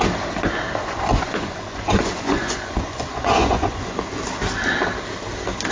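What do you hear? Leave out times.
Edge beveler shaving the edge of a small leather tab: an irregular run of short scrapes and clicks.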